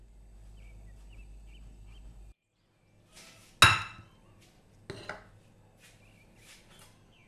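A small bowl of rice set down on a dinner plate with one sharp knock about three and a half seconds in, followed by several lighter taps and clatters as the rice is turned out of the bowl. A low hum comes before it.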